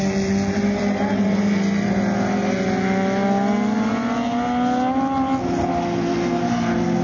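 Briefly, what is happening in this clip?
Historic Formula Junior single-seater racing cars at speed, more than one engine note overlapping in a loud, steady drone. The pitch climbs and drops back several times as the cars change gear and lift for the corners.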